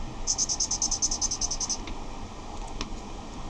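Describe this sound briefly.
Water-based felt-tip marker scribbled rapidly back and forth on watercolour paper.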